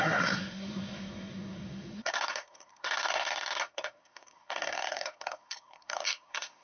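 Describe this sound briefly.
Hammer tapping a pin punch to drive a fork-shaped retaining pin out of a steel 4-jaw lathe chuck.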